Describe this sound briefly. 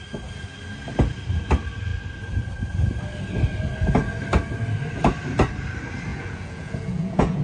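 JR East E127-series electric train pulling out of the platform.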